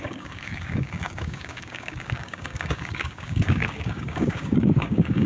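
Uneven low rumble of wind buffeting a handheld phone's microphone, swelling in gusts toward the end.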